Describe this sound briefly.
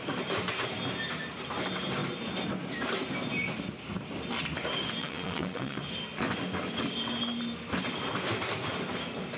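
Hydraulic excavator working under heavy load, with its diesel engine running and metal squealing and clanking as it strains against a stubborn wall or stump.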